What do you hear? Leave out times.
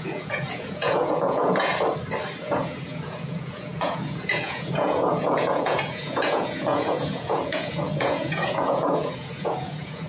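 Metal ladle scraping and clanking against a steel wok, stirring fish and tomatoes over a gas burner.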